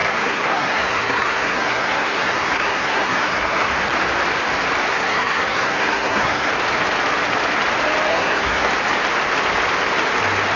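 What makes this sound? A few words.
audience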